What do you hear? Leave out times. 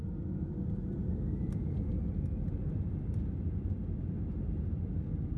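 Airbus A320's jet engines spooling up to takeoff thrust, heard inside the cabin.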